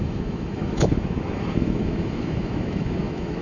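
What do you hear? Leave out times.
Honda Dio scooter riding along a street, a steady low rumble of engine and riding noise picked up by a helmet-mounted camera.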